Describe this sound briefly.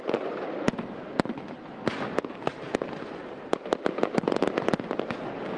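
Aerial fireworks display: a continuous run of shell bursts and sharp bangs over a steady crackle, the reports coming in thicker volleys several times.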